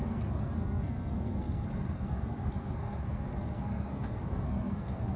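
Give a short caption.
Passenger train running at speed, heard from inside the carriage: a steady low rumble of wheels on rail and running gear, with a faint hum that comes and goes and scattered light clicks.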